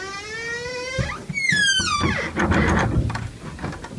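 A door opening on squeaky hinges: a long rising creak for just over a second, then a second, higher squeal that climbs and drops, followed by a few knocks and clicks near the end.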